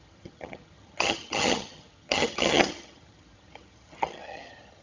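Cordless drill pulsed in short bursts, four quick spins in two pairs about a second apart, with light clicks around them: the bit just barely marks starter dimples for screws in the plastic cooler lid through the panel's grommets.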